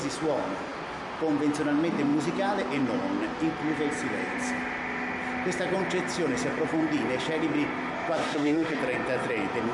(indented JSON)
{
  "title": "MAMbo, Take The Cage Train, Carlo Infante ricorda l'edizione del 1978. Bologna 31 Maggio 2008",
  "latitude": "44.50",
  "longitude": "11.34",
  "altitude": "51",
  "timezone": "GMT+1"
}